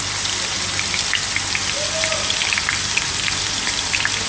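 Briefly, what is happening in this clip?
Peshawari chapli kababs shallow-frying in hot oil.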